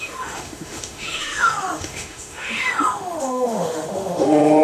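Wet young orange tabby cat meowing unhappily while being bathed: several short falling meows, then a louder, drawn-out lower yowl near the end.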